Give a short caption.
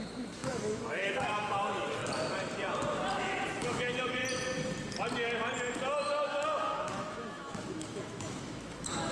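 Basketball dribbling and bouncing on a wooden gym floor, with shoes squeaking and voices shouting through much of it, echoing in a large hall.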